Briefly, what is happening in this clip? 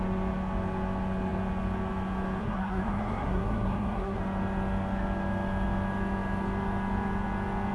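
JNR 475 series express-type EMU running at speed, heard from the vestibule of motor car KuMoHa 475-42: the MT54 traction motors and 19:80 reduction gears whine over a steady low hum and rumble.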